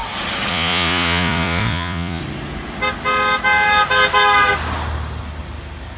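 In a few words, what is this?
truck horn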